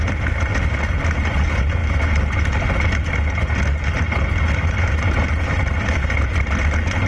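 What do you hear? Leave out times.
A 360 sprint car's methanol-burning 360-cubic-inch V8 running steadily as it laps a dirt oval, heard from a camera mounted in its cockpit, with a heavy low rumble and no big changes in pitch.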